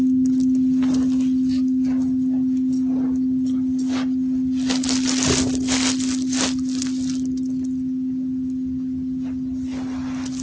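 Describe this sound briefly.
A singing bowl ringing out on one steady low tone that slowly fades away. Scattered crackles and pops from a wood fire sound over it.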